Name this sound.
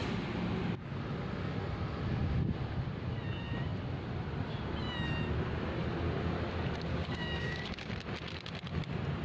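cat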